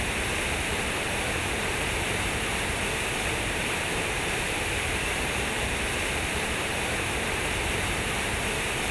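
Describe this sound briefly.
Heavy streams of water pouring from the square concrete spouts of a large fountain and falling into its pool: a steady rushing splash that does not change.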